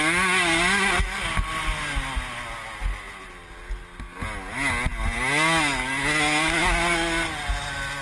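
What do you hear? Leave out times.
Dirt bike engine revving up and down over and over as the rider opens and rolls off the throttle around a motocross track, heard close from the rider's helmet, with scattered sharp knocks.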